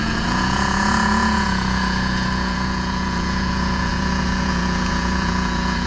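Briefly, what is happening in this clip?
ATV engine running while riding.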